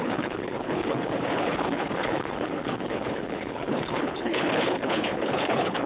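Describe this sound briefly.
A car running off the road into the grass verge, heard from inside the cabin.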